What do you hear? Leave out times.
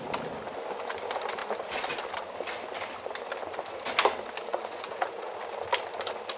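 Crackling fire with frequent sharp pops.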